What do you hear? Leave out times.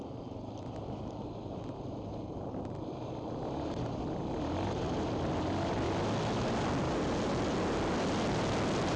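Offroad vehicle's engine running hard, heard through a vehicle-mounted microphone with heavy rumble and wind buffeting.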